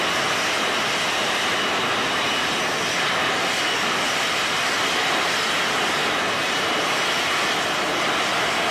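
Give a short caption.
F-35B's Pratt & Whitney F135 jet engine and shaft-driven lift fan running at hover power.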